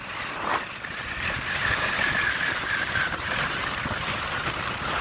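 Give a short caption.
Wind buffeting the microphone of a phone carried on a moving motorcycle, over the motorcycle's running engine.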